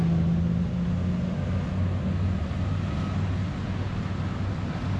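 RNLI all-weather lifeboat's diesel engines running at speed as it pulls away: a steady low drone that eases slightly after about a second and a half. Its wake washes up onto the slipway.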